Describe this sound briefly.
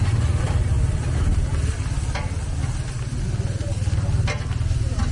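Food sizzling in a large, wide wok while two long-handled steel spatulas stir and scrape through it, with frequent sharp clinks of metal on metal.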